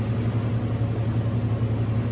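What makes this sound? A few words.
kitchen hum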